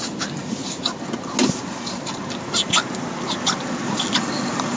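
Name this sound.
knock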